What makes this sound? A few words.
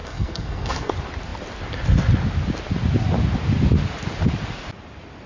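footsteps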